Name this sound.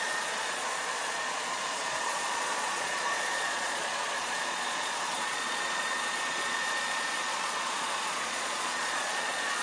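hair dryer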